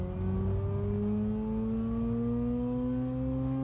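Mazda RX-8's rotary engine at full throttle in a single gear, heard from inside the cabin, its pitch climbing steadily from about 5,000 rpm toward redline with no gear change.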